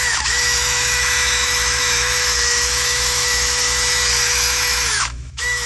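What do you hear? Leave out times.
Cordless drill spinning a soft wire wheel against a truck's wheel hub, scrubbing off old RTV sealant.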